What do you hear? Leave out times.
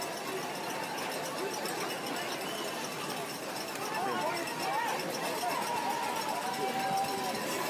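Roadside crowd of spectators cheering and chattering, with a few long held calls, over the footsteps of a pack of marathon runners on the pavement.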